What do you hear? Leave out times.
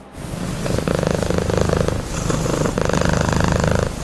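Domestic cat purring close up, the purr swelling and easing in a regular rhythm as it breathes in and out.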